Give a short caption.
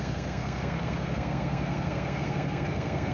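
A large log bandsaw mill runs steadily while sawing a slab off a giant teak log. The machine drone carries several steady tones.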